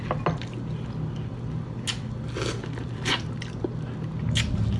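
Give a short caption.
Close-miked eating of a corn on the cob: scattered short wet mouth clicks, bites and chewing.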